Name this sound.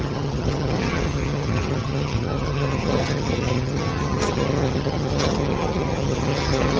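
honeybee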